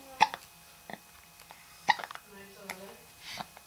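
Young baby hiccupping: two short sharp catches about a second and a half apart, with a fainter one between, and a soft little vocal sound from the baby after the second.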